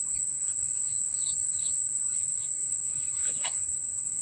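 Steady high-pitched drone of an insect chorus, with scattered faint bird chirps and a single short click about three and a half seconds in.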